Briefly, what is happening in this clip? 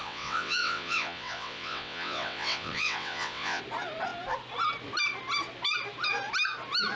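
A litter of two-week-old White Shepherd puppies whimpering and yipping together, with many short cries rising and falling in pitch and overlapping.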